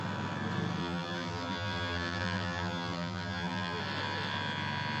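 Cordless electric hair clipper buzzing steadily as it trims beard hair on the neck below the jawline.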